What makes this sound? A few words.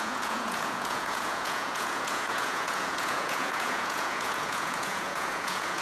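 applause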